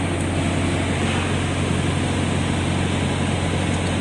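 A steady low mechanical hum over constant background noise, with a few faint clicks near the end.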